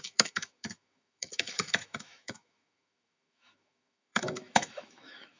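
Typing on a computer keyboard: two quick runs of key clicks, a pause of about a second and a half, then another run of keystrokes.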